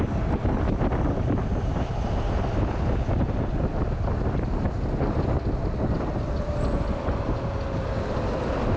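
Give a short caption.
Wind and road rumble on the microphone of a moving electric bike: a steady rushing noise, heaviest in the low end.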